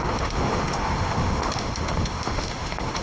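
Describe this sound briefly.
Mountain bike riding down a dirt singletrack, heard from the rider: wind rumble on the microphone and tyre noise over the trail. The bike rattles and clicks over the bumps.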